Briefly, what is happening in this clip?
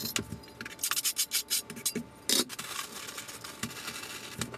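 Rapid clinking and scraping of tile-setting work: a steel trowel in thinset, porcelain tiles being set and plastic tile-leveling clips and wedges being handled.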